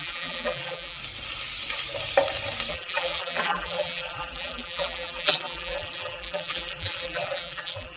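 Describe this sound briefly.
Minced garlic and shallots sizzling in hot cooking oil in an aluminium stockpot, frying until golden, while a wooden utensil scrapes and taps against the pot as they are stirred.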